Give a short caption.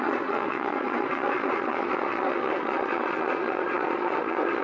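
Lionel O-gauge model trains running on the layout's track: a steady, loud rolling rumble of wheels and motors with a fast clatter.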